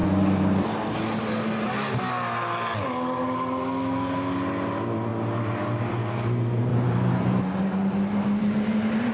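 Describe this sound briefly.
Racing saloon cars running hard past the track edge, their engine notes climbing through the gears. More than one car is heard at once.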